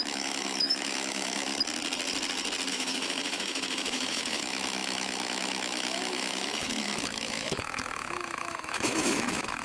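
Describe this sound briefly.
Motorised Lego toy train's electric motor and gears rattling steadily as it runs along plastic track, with a few short knocks.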